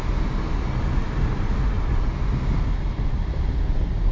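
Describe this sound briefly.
Cabin noise of a 2022 Hyundai Tucson with a 1.6-litre engine on the move: a steady low rumble of engine and tyres on the road, heard from inside the car.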